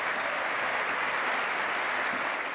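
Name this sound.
applause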